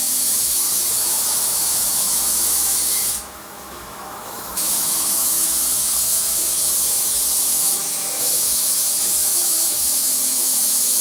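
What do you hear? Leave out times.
Compressed-air spray gun shooting thinned Raptor bed liner onto a jet ski's hull bottom: a loud spraying hiss in about six long bursts, broken by short pauses where the trigger is let go.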